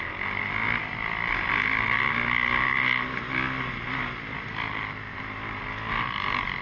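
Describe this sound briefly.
Snow bike (a dirt bike on a ski-and-track snow conversion) running under a helmet camera, its engine pitch rising and falling as it is ridden.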